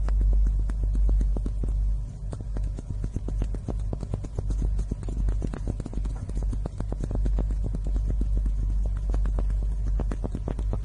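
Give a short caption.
Fingers scratching and rubbing on two plain wooden blocks held close to the microphones, a dense run of fine, rapid scratchy strokes over a steady low hum.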